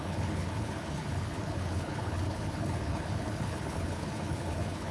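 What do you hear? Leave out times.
Steady hiss with a low hum from stovetop cooking: an egg omelette frying in a pan.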